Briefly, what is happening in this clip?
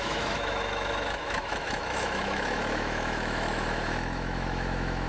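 Truck engine sound running steadily, shifting pitch a few times.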